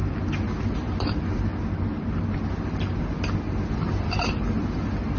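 Metal fork and spoon clinking and scraping on a plate of fried noodles: a handful of sharp clinks, the loudest about a second in and a ringing one about four and a half seconds in, with chewing between, over a steady low hum.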